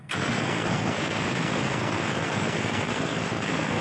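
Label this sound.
impact wrench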